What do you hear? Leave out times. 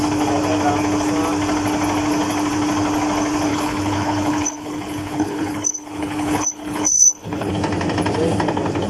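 Motor-driven noodle-making machine running steadily with a constant hum, its rollers pressing a sheet of flour dough.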